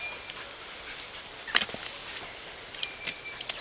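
Birds calling in the background, two short high whistles, one early and one late. About halfway through, one sharp knock as the dog lands on a wooden post before stepping onto the rope.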